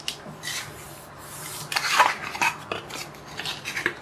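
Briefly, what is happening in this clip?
A pencil rubbed quickly back and forth along the edge of polystyrene foam from a pizza tray, a quiet run of scraping strokes. The edge is being pressed flat and rounded into the leading edge of a glider wing. A few louder scrapes or knocks stand out among the strokes.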